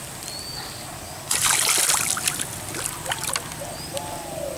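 Hooked fish splashing and thrashing at the surface of a pond as it is played on a fishing line, with the biggest splash about one and a half seconds in and a few smaller splashes later. Faint bird chirps.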